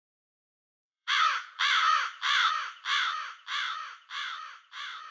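Crow cawing: a run of eight harsh caws, evenly spaced a little over half a second apart, each fainter than the last, beginning about a second in.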